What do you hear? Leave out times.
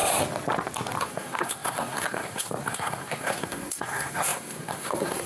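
Close-miked biting and chewing of a chocolate-coated ice cream bar: the hard chocolate shell cracking and crunching, with wet mouth sounds, in a steady run of small crisp clicks.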